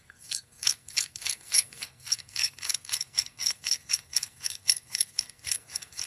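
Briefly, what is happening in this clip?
Steel hex nut being spun by hand along a 3/8-inch threaded rod.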